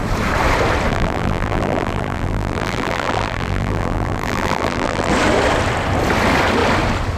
Point Molate beach, now closed to the public, pretty spot with nice views of Richmond bridge, very polluted .. I am cleaning this beach for few months now and it really made me think of importance of clean environment..... I like this recording of waves for changes in their tempo and made me think of making series of such long recordings of waves hitting a shore... Please, help to clean our planet....